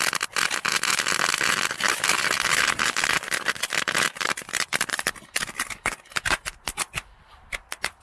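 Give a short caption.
Three packs of small crackling firecrackers lit together: a brief fizz.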